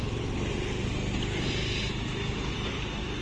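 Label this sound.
scooter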